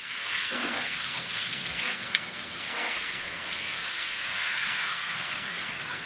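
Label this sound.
shower spray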